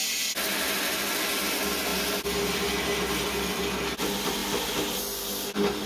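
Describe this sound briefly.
Belt grinder running, its abrasive belt grinding the steel edges of an axe head, in a series of short clips that cut abruptly one to the next.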